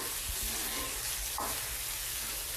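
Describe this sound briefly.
Sliced onions and spice paste sizzling in oil in a non-stick frying pan while a spatula stirs and scrapes through them, with a few sharp taps of the spatula on the pan.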